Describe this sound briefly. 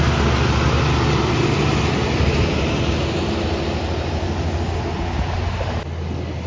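Heavy diesel trucks passing on a highway one after another: a deep engine drone and tyre noise that grow louder as each truck approaches, with sudden changes where one passing cuts to the next.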